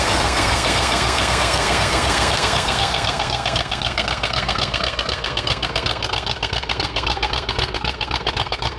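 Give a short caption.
1979 Ford F250's 351M V8, running on a newly fitted Motorcraft 2150 two-barrel carburetor, idling steadily while it warms up; the engine is running rich.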